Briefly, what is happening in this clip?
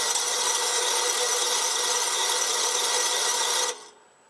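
Electric starter of a Massey Ferguson 8 garden tractor's 8 hp Tecumseh engine cranking without the engine catching: two short bursts.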